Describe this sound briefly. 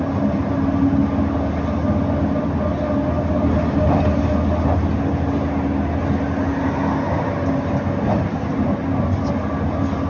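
Volgabus-5270.GH city bus heard from inside the passenger cabin while driving: a steady drivetrain hum and whine over road noise.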